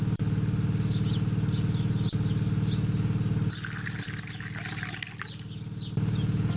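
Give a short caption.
Small electric toy motor running with a steady hum.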